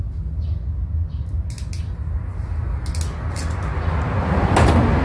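Sharp clicks and snaps of pliers working on a submersible pump's lead wires, a handful of them, with the loudest snap about four and a half seconds in. Under them a low steady hum, and a rushing background noise that builds from about halfway.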